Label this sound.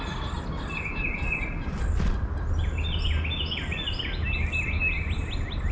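songbird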